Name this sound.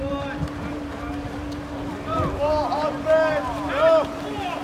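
crowd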